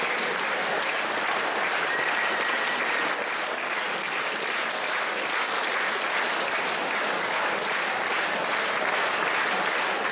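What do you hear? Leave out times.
Audience applauding steadily, the dense clapping of a large crowd of many hands.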